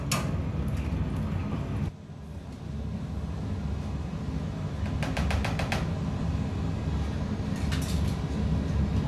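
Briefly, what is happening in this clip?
Commercial kitchen noise: a steady low hum of the extraction fans, with scattered clicks and clinks of metal utensils.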